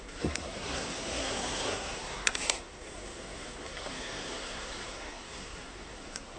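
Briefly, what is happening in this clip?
Perforated metal beach sand scoop being shaken: a few sharp metal clicks and a thud, and a rush of dry sand sifting out through its holes.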